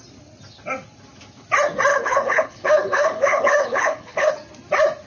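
A dog barking: one bark at the start, another about a second and a half later, then a rapid run of about ten barks over the last four seconds.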